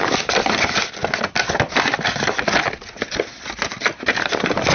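A folded paper instruction leaflet being handled and refolded: dense paper rustling and crackling with many small snaps.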